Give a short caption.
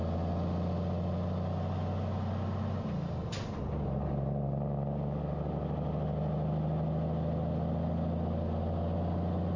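Semi truck's diesel engine idling through twin vertical exhaust stacks, heard close up: a steady low rumble whose pitch shifts slightly now and then.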